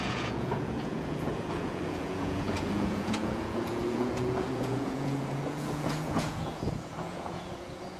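Island Line Class 483 electric train, ex-London Underground 1938 tube stock, pulling away and accelerating. A whine rises in pitch from about two seconds in, over a steady rumble, and the wheels click over the rail joints several times.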